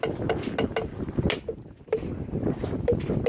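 A small hammer tapping a whole brown coconut held in the hand to crack its shell. About a dozen sharp knocks come at an uneven pace of two to three a second, each with a short ring; one a little over a second in is the loudest.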